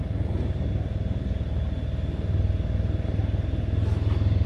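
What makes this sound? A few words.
engine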